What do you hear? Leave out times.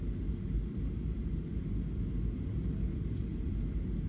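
Steady cabin rumble inside a Southwest Airlines Boeing 737 descending on approach to land: engine and airflow noise heard through the fuselage, deep and even, with no change in level.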